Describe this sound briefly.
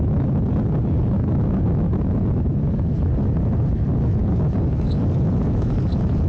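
Strong wind buffeting the microphone, a loud, steady low rumble that covers the distant sound of the model plane's engine.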